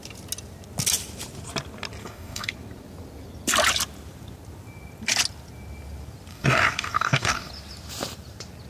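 Several short wet splashes and squelching handling noises as a caught crappie is put into a bucket of water holding other crappie.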